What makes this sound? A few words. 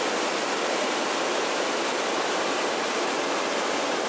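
river rapids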